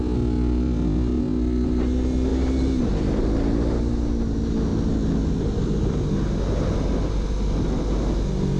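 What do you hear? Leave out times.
Yamaha YZF-R3 parallel-twin engine under way.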